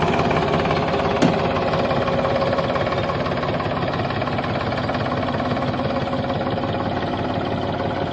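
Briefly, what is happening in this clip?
Sonalika DI 745 III tractor's three-cylinder diesel engine running steadily.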